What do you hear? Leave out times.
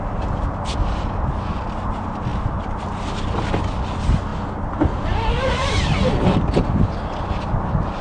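Hard-shell rooftop tent being closed by hand: fabric walls rustling as they are folded and pushed in, with scattered clicks and knocks from the shell and frame. Wind gusts buffet the microphone several times.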